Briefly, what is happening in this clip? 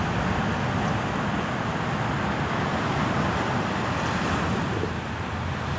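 Surf breaking and washing on a sandy beach, a steady rushing noise that swells and eases, with wind on the microphone.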